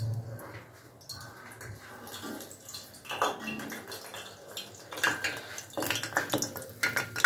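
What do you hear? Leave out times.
Frozen McCain Smiles potato shapes frying in hot oil in a kadhai.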